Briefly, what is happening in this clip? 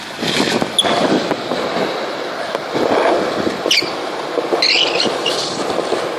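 Skateboard wheels rolling on smooth concrete, a continuous grinding rumble, broken by sharp clacks of the board popping and landing.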